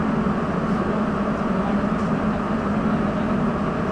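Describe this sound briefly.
Rubber-tyred Sapporo subway train running through its tunnel, heard from inside the car as a steady, even running noise with no breaks or distinct tones.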